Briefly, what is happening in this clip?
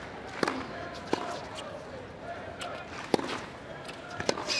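A tennis rally.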